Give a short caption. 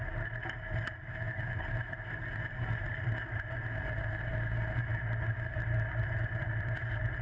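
Off-road buggy engine running at a steady pitch while the buggy drives fast along a dirt road, over rough road and wind noise.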